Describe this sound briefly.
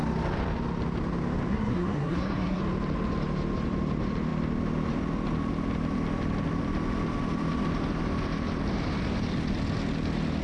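Honda four-stroke engine of a racing kart running at speed.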